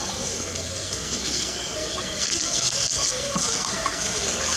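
Dry grass and twigs rustling and crackling as a baby monkey and its mother shift among them, in a burst of quick crackles for about a second and a half starting about halfway through, over a steady outdoor background.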